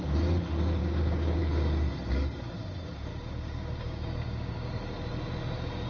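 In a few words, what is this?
bulldozer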